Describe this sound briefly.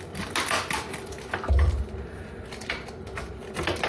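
A thin plastic water bottle filled with water crinkling and crackling as it is handled and wrapped in paper towel, with paper rustling.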